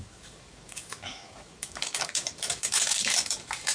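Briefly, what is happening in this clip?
Small plastic wrapper crinkling and tearing as it is worked open by hand. A few faint handling clicks come first.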